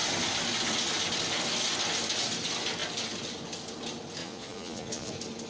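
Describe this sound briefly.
Twin-shaft metal shredder tearing up metal paint buckets: a loud, dense crunching and clattering of metal over the steady hum of the drive motor and gearbox.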